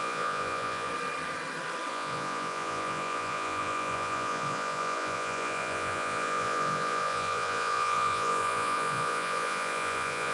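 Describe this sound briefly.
Handheld hair dryer running steadily on its low speed, a rushing of air with a steady whine, used to blow wet acrylic paint across a canvas.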